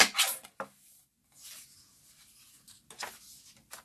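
Mini paper guillotine's lever blade pressed down through a sheet of patterned card: a brief, loud cutting sound in the first half-second. A single sharp click follows just under a second in, then faint rustling of the paper being handled.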